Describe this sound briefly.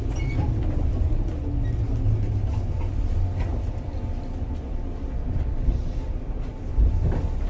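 Inside a JR Kyushu 415 series electric train car standing at a station: a steady low rumble with a constant hum from the car's onboard equipment, and a few faint knocks.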